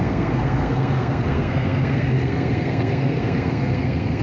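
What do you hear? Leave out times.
Engine of a parked double-decker sightseeing bus idling with a steady low hum.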